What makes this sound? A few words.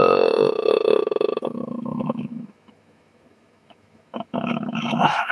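man's voice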